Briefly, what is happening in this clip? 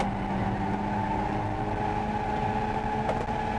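Mazda Eunos Roadster's 1.6-litre B6ZE four-cylinder heard from inside the cabin, revving hard and rising and falling in pitch through gear changes on a drift run. Spells of loud tyre noise come and go.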